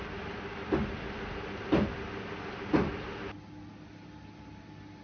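Four footsteps on a concrete floor, about one a second, over the steady hum and rush of an electric fan; the fan's rush drops a little after the footsteps stop.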